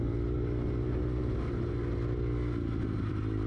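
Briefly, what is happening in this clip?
SSR 110 pit bike's single-cylinder four-stroke engine being ridden, its pitch rising and falling over and over as the throttle is opened and eased off.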